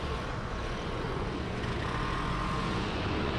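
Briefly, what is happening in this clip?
Scooter riding along a road: steady wind rush on the microphone mixed with engine and tyre noise.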